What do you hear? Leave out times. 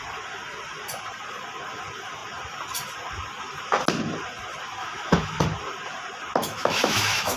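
A wooden mallet worked over a leather welding glove to flatten it, giving scuffing, rubbing strokes in two spells.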